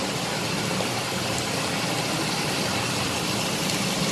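Steady hum of a Prestige induction cooktop's cooling fan, with a faint even sizzle of vegetables frying in oil in the wok.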